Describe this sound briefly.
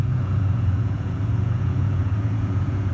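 Car engine idling steadily, a low, even rumble.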